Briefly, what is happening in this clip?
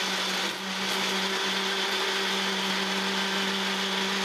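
Small personal blender running as the cup is pressed down onto its motor base, blending a smoothie of fruit, yogurt, milk and ice. It is a loud, steady whir with a low hum.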